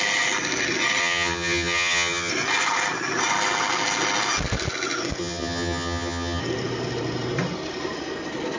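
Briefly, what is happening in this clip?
Band saw running, its blade cutting around the edge of a wooden disc as the disc is turned on a circle jig's pivot.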